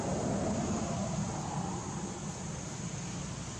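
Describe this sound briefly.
Steady outdoor background noise.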